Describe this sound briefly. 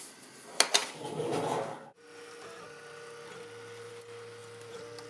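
A 3D-printed PLA foldable drawer handle being worked in its frame.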